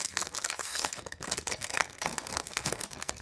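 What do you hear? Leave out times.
Plastic wrapper of a trading card pack crinkling and crackling as it is handled and torn open by hand, dense and continuous.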